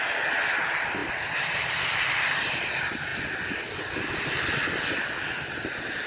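Twin Pratt & Whitney PW127M turboprop engines of an ATR 72-600 airliner running steadily at taxi power as it taxis along the runway.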